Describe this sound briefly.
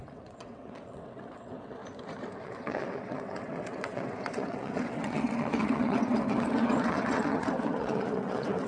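Custom 24-volt electric children's trike running, its electric motor whining steadily over the rumble of its wheels on asphalt.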